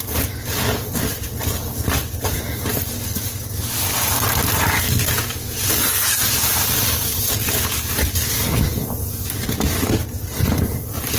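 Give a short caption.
A soapy wet sponge being squeezed over and over.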